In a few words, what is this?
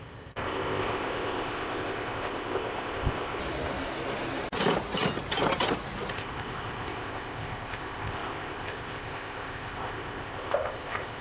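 power tool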